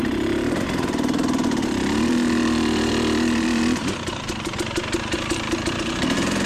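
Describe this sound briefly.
300cc two-stroke dirt bike engine running under way, its pitch rising and falling over and over as the throttle is opened and closed.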